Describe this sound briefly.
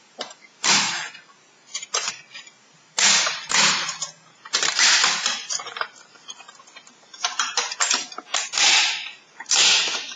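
An irregular series of sharp plastic clicks and knocks from a Lenovo Y450 laptop being handled: turned over, opened, and its keyboard pried up at the top edge.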